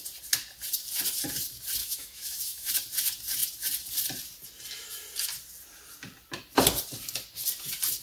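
Screwdriver prying and scraping at a Husqvarna 455 chainsaw's plastic chain-brake cover: a run of small clicks and scrapes, with one louder knock about six and a half seconds in.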